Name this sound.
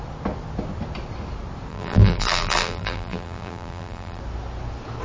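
rail bracket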